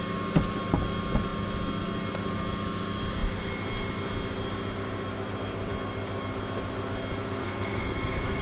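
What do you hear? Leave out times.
A truck-mounted boom crane's diesel engine running steadily, a constant low hum with held tones. A few sharp knocks come through it, from old asphalt shingles being pried off the roof.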